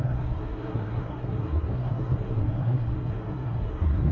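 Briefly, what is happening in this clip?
Low rumble of wind buffeting an outdoor nest-cam microphone, swelling and easing in strength.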